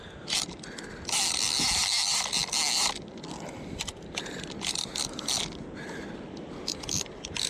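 Lever-drag game-fishing reel ratcheting and clicking as its handle and drag lever are worked by hand, with a long burst of harsh mechanical noise about one and a half seconds in and another near the end. The reel is faulty and seizing up.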